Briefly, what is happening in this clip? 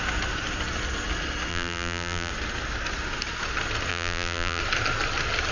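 Märklin H0 model train running on the layout's track: a steady rolling noise of wheels on rails.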